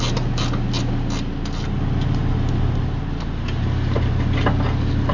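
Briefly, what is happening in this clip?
Ratchet wrench clicking in short runs while the two 10 mm bolts holding the brake vacuum pump are undone, over a steady low hum that starts and stops abruptly.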